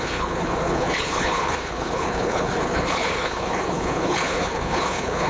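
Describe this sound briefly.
Engine-driven forage chopper running steadily while it chops hard sugarcane stalks into half-centimetre pieces. The blades give irregular sharp cracks and crunches over the steady hum of the engine.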